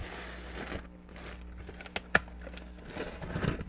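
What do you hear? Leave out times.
Tissue paper rustling and crinkling as a cardboard mailer box is closed up, in several short stretches.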